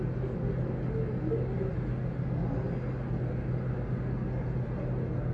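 Steady low hum of indoor background noise, with a faint murmur of distant voices.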